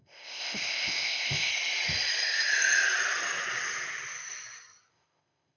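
A woman's long, forceful exhale blown out through the mouth, a breathy rush that swells and then fades away, stopping about four and a half seconds in.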